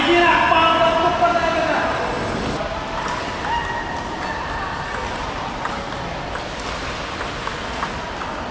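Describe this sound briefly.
Table tennis rally: the plastic ball clicking off rubber paddles and the tabletop in quick back-and-forth strikes, repeated through several points.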